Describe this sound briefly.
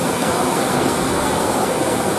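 Fishing boat engine running with a steady hum over the wash of waves.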